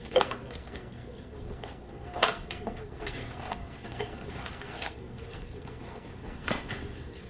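Basketball trading cards being handled and sorted by hand: irregular light clicks and taps, with sharper ones about half a second in, around two and a half seconds in, and near the end.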